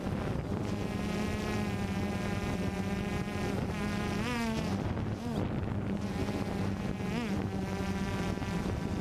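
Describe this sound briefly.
DJI Phantom 2 quadcopter's electric motors and propellers buzzing steadily in flight, heard from the camera carried on the drone.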